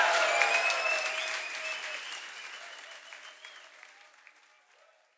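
Concert audience applauding, with a few cheers among the claps, fading away over about four seconds.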